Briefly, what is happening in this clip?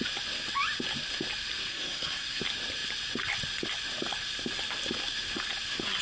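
Mother dog licking her newborn puppy: irregular wet clicking and smacking sounds.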